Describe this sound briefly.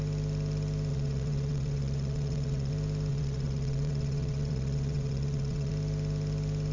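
Steady electrical hum with a faint hiss, unchanging throughout; no sound from the fire itself.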